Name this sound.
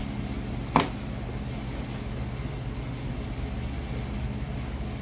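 heat gun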